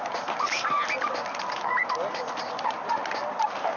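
Several children's voices calling over one another in short overlapping bits, with scattered sharp hand slaps, as two youth soccer teams file past each other slapping hands in a handshake line.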